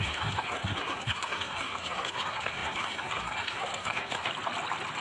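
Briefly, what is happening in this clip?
Shallow river water running and splashing over rock ledges, a steady trickling rush.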